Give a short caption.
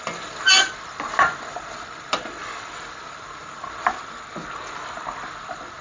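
Sliced courgettes being stirred into frying masala in a stainless steel saucepan: a faint steady sizzle, with irregular knocks and scrapes of the spoon against the pan.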